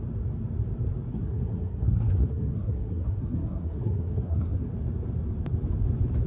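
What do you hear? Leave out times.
Alfa Romeo MiTo driving slowly in traffic, heard from inside the cabin: a steady low rumble of engine and road noise, with a few faint clicks.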